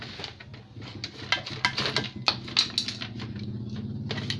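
A run of light clinks and knocks from small hard objects being handled, thickest in the middle, over a steady low hum that grows louder in the second half.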